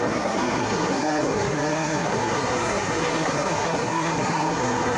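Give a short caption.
Running noise of a Chuo Rapid Line electric train heard from inside the carriage, with several whining tones from the motors drifting slowly in pitch.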